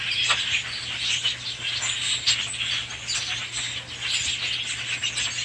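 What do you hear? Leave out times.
A large flock of a few hundred small birds chattering and chirping all at once, many calls overlapping into a continuous commotion.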